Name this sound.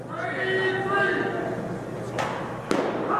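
voice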